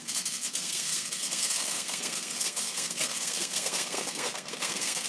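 Aluminium foil crinkling and crackling as it is folded and pressed around a cooked pork tenderloin.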